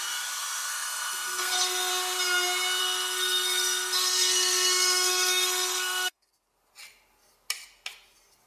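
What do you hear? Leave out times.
Einhell trim router running at a steady high whine while routing the edge of plywood, its pitch dipping slightly under load.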